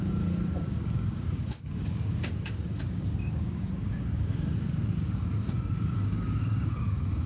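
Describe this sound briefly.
Steady low rumble of street traffic, motorbikes and cars running past.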